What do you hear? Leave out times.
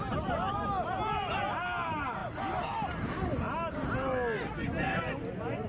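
Several men's voices shouting over one another in short rising-and-falling calls, with no clear words: rugby players calling out around a ruck.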